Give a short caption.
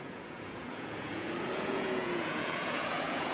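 A road vehicle passing by.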